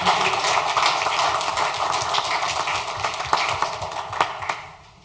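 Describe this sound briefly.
Audience applauding.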